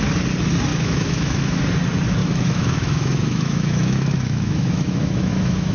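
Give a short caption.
Many small motorcycle and scooter engines running together as a stream of motorbikes crosses the railway tracks: a steady, loud, low engine drone.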